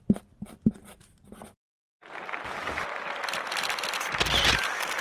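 Marker pen scratching out short drawing strokes, then, after a brief gap a little past one and a half seconds in, a dense hiss of noise with rapid camera shutter clicks.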